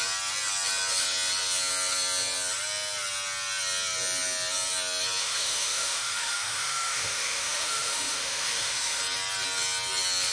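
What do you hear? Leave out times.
Braun 6-in-1 electric shaver running steadily while cutting hair, a continuous buzz whose pitch wavers now and then.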